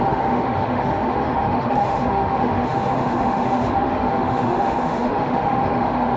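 Airbrush spraying tinted lacquer in four short hisses, each under a second to about a second long, over a steady, louder machine drone with a low hum.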